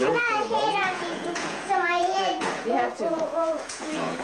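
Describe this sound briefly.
Young children's voices, chattering and calling out in high, wavering tones.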